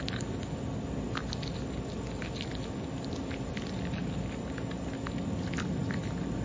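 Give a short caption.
Chipmunk nibbling nuts and stuffing them into its cheeks from a hand: faint, scattered small clicks and crunches over a steady hiss with a thin, high, steady whine.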